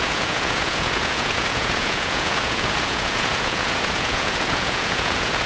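Steady hiss of an old film soundtrack, with no distinct sound events.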